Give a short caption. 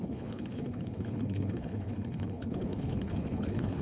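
Tornado wind blowing loud and steady, deep and rumbling, with scattered sharp ticks of things striking through it.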